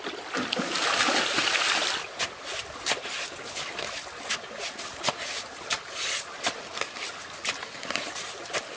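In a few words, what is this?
wading splashes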